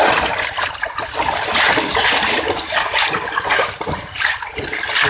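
Muddy water splashing and sloshing in a fishing net as it is gathered up, with small wet slaps and crackles from the mud and small fish inside.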